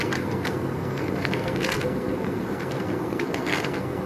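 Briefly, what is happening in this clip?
Plastic 3x3 speed cube turned fast with finger tricks: quick runs of light clicking as the layers turn, in bursts with short pauses, over a steady low hum.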